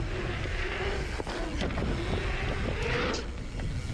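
Mountain bike's knobby tyres humming on a paved track, a hum that wavers in pitch, over heavy wind rumble on the microphone, with a few sharp clicks.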